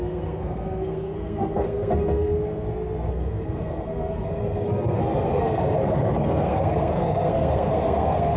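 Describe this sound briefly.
Tokyu 5050-series electric train heard from inside the passenger car: the traction motor whine rises in pitch as the train picks up speed.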